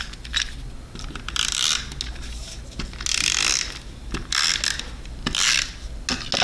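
Handheld adhesive tape runner drawn across cardstock in four short scratchy strokes, with a few sharp clicks near the end as paper is handled.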